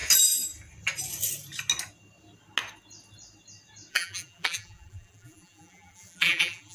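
Metal spoon scraping and clicking against bowls while scooping and mixing thick khoya (milk-solid) barfi batter: a few short scrapes early on and about six seconds in, with single clicks between.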